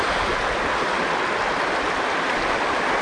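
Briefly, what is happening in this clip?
Steady rush and ripple of a shallow, gravel-bottomed trout river flowing past.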